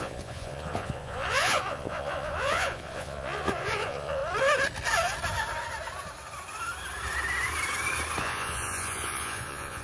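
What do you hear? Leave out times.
The electric motor of an RGT EX86100 V2 1/10-scale RC rock crawler whining, its pitch wavering up and down with the throttle, with sharp clacks of tyres and chassis on rocks over a steady low rumble.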